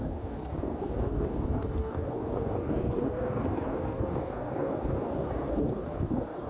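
Floatwheel ADV one-wheeled electric board riding over paving stones: the hub motor's thin whine rises slowly in pitch as it speeds up, over a steady tyre rumble, with a couple of bumps from the pavers.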